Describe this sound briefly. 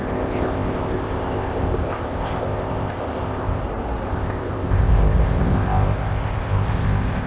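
Electric trams running along a city street among car traffic.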